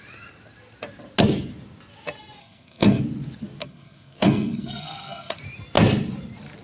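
A sledgehammer strikes a steel punch held against the front wheel hub of a John Deere tractor: four hard metallic blows about a second and a half apart, each ringing briefly. The blows are driving out the front wheel bearing. Goats bleat faintly between the blows.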